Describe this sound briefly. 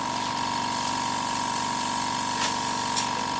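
Air compressor running with a steady, unchanging hum, supplying air to a paint spray gun.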